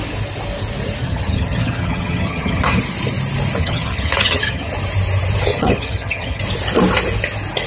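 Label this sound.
dishes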